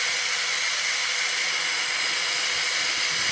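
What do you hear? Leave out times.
Angle grinder disc spinning as a battery's graphite carbon rod is ground to a point against it.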